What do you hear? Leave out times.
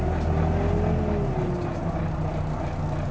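Volvo B9TL double-decker bus's engine and loud cooling fan running, heard from the upper deck as the bus drives.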